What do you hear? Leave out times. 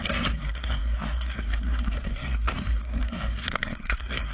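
Mountain bike riding fast down a gravel forest trail: a loud, steady wind rumble on the microphone, with tyre noise and frequent small knocks and rattles from the bike going over stones and roots.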